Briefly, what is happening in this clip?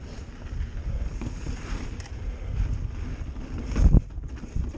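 Pivot Firebird mountain bike descending rocky dirt singletrack: tyres crunching and rolling over dirt and rock, with frequent short knocks and rattles from the bike.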